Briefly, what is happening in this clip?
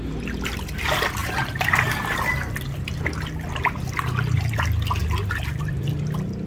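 A hand stirring and swishing bath water in a plastic baby bathtub.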